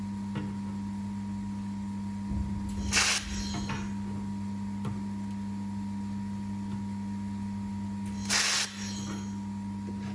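Handheld fiber laser welder firing twice, each a short, sharp hiss lasting well under half a second, about five seconds apart: tack welds on galvanized steel sheet. A steady hum from the laser unit runs underneath.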